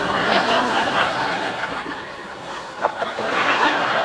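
Sitcom laugh track: a studio audience laughing together, swelling again about three seconds in.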